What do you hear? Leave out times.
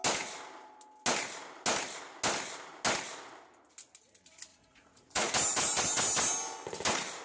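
Semi-automatic pistol fired in strings of sharp shots.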